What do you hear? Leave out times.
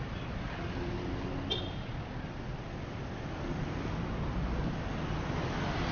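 Street traffic: motor vehicle engines running and passing one after another, swelling and fading.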